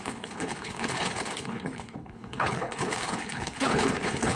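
Clear plastic bag crinkling and rustling as it is handled and pulled off a large toy car, with two louder crackles about two and a half and four seconds in.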